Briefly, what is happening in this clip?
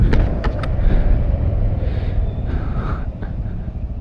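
Low rumble with a few sharp clicks.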